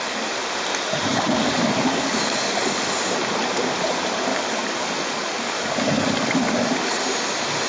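Scuba diver's regulator breathing heard underwater: two breaths about five seconds apart, each a low rush of bubbles followed by a hiss, over a steady background hiss.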